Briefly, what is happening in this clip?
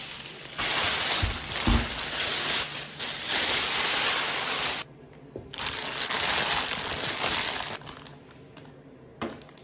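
Thin plastic bag crinkling in long stretches while pressed sake lees are pulled out and crumbled by hand into a plastic food container.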